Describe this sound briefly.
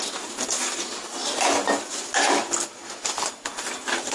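A long steel spoon stirring milk in a stainless-steel pot, scraping and clinking against the pot's sides in irregular knocks, with custard mix being stirred in.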